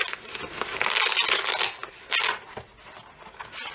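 Fabric screwdriver pouch being unfolded and opened by hand, with three short bursts of cloth rustling and scraping. The longest comes about a second in.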